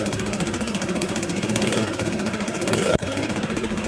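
Husqvarna 701's single-cylinder engine idling steadily through an Arrow aftermarket exhaust, with a short dip in level about three seconds in.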